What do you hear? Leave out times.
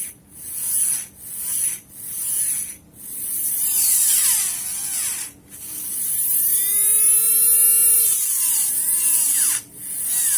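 A Tamiya Hyper-Dash motor spins a mini 4WD propeller shaft against a hand file with a high-pitched whine.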